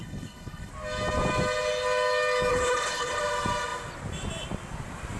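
A vehicle horn sounds one long, steady blast of about three seconds, starting about half a second in, with two notes sounding together.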